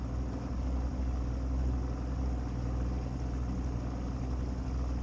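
Jon boat's outboard motor running steadily with a low, even hum as the boat moves slowly under way.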